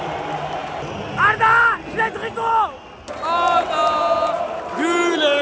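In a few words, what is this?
crowd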